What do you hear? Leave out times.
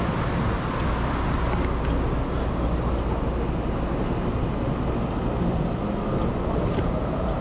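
Commuter train at a station platform.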